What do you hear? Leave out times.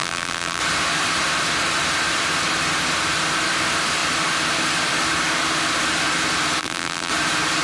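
Sawmill machinery running steadily, a loud continuous mechanical hum with a strong hiss that stays even throughout.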